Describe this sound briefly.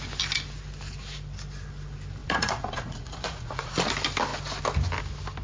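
Paper inserts and cardboard packaging being handled and shuffled: scattered rustles, crinkles and light taps, over a steady low hum.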